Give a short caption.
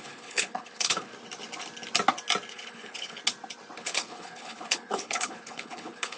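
Screwdriver backing out the cover screws of a Schneider Compact NSX 630 moulded-case circuit breaker.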